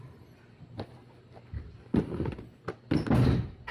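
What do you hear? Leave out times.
Small cardboard product boxes being handled and set down into a cardboard shipping carton: irregular knocks, thuds and scrapes of cardboard on cardboard, with short pauses between them.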